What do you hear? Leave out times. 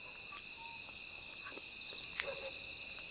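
A steady chorus of summer-night insects trilling without a break, high-pitched and loud.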